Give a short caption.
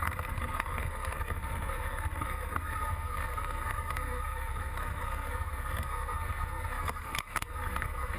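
An engine running steadily at idle close by, with a deep rumble and a steady whine over it.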